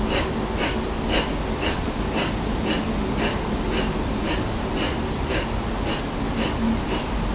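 Kapalabhati breathing: short, sharp exhalations pushed out through the nose in a steady rhythm of about two a second, faint.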